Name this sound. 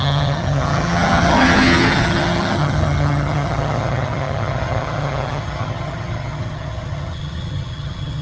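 car engine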